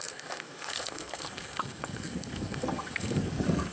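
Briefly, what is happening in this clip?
River water lapping and splashing right at the microphone, with many small clicks and ticks of water and wind on the microphone.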